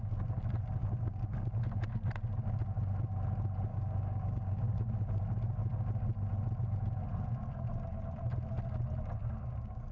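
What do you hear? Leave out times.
Motorcycle engine running steadily at low road speed, with wind and road rumble.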